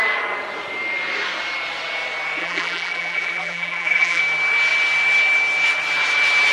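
Homebuilt Wren MW54 model jet turbine on a radio-controlled jet flying overhead: a steady high whine over a rushing noise. The whine creeps up slightly in pitch and drops again near the end.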